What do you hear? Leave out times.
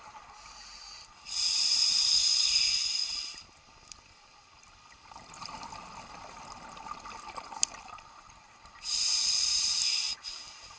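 Scuba diver breathing through a regulator underwater.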